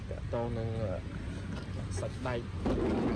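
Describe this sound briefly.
A man speaking in short snatches over a steady low rumble.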